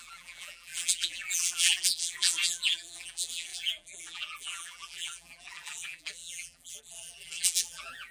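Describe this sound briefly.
A flock of caged budgerigars chattering, a dense run of quick high chirps and squawks.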